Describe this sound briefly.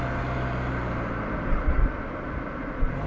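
A car driving, with a steady engine hum and road noise and scattered short low thumps.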